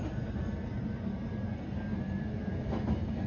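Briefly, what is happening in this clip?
JR Kyushu Series 821 electric train running, heard inside the passenger car: a steady rumble of wheels on rail under the whine of its Mitsubishi SiC VVVF inverter and traction motors. The whine slowly rises in pitch as the train gathers speed.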